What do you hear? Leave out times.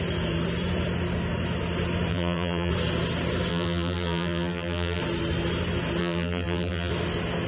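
Bulldozer's diesel engine running at a steady speed, a continuous loud drone that holds without revving up or down.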